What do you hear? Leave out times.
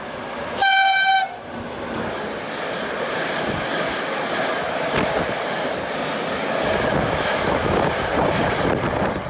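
A freight train of loaded car-carrier wagons approaches and runs through the station at speed.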